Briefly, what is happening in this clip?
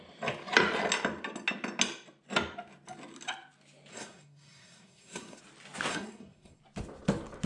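Wrench clinking, knocking and scraping against steel while bolts are worked on a hydraulic pump's mounting bracket. The knocks come irregularly.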